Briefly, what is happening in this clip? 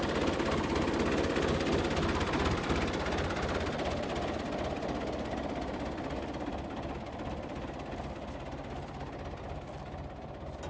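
Belt-driven wheat thresher running: a dense mechanical clatter and rush with a fast, even rhythm underneath, gradually getting quieter.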